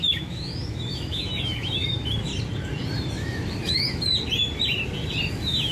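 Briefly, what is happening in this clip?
Caged songbirds chirping and twittering in quick, overlapping bursts, over a steady low background rumble.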